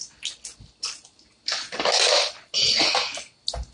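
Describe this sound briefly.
Wet boiled peanut shells being cracked open by hand, with the brine sucked from them and the nuts chewed, in irregular short crackly bursts.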